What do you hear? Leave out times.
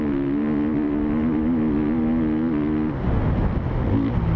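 Motocross bike engine heard onboard from the rider's helmet camera, running hard, its revs repeatedly climbing and falling as it races around the dirt track.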